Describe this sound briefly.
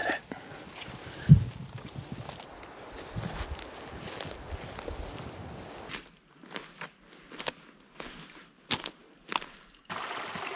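Footsteps and rustling of brush on a forest floor while walking in the dark.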